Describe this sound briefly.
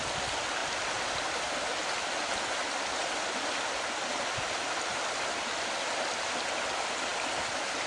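Shallow rocky stream running.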